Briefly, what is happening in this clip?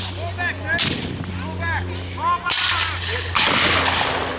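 Scattered black-powder musket shots from reenactors, about six at irregular intervals, each trailing off in an echo.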